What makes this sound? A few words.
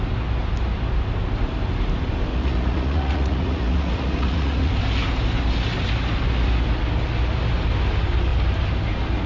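wind noise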